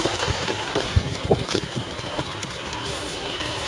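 Diesel engine of an International 4300 box truck running as the truck pulls away, with a few short knocks and rattles about one and a half seconds in.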